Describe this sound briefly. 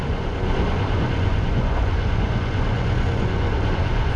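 Sailboat's inboard auxiliary engine running steadily at low speed while the boat creeps up to a mooring ball.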